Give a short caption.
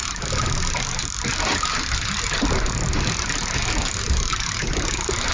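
Uneven low rumble of wind and sea around a small fishing boat, with no clear tones or rhythm.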